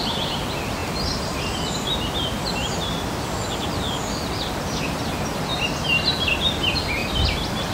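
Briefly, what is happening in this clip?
Several songbirds singing, overlapping phrases of quick, high notes and trills, some louder than others.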